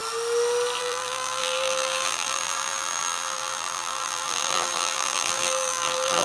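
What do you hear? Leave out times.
Hoover Vision 12-amp vacuum cleaner motor.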